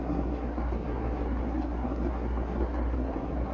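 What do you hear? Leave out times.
Steady cabin noise of a Boeing 737-900 in flight, heard from inside the passenger cabin: an even, low drone of jet engines and rushing air that does not change.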